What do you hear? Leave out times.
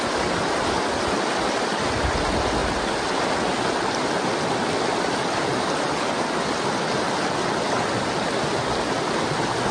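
Creek water rushing steadily through a breach in a beaver dam.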